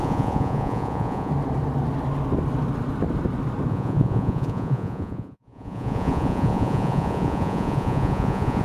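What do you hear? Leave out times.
Steady road noise inside a moving car: engine and tyre drone.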